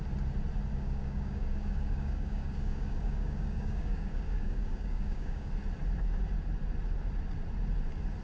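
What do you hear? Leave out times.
Car driving, heard from inside the cabin: a steady low road and engine rumble.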